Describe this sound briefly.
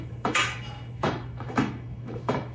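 Scattered light clicks and knocks, about eight of them, as a cord and fittings are handled along the top rim of a glass aquarium, over a steady low hum.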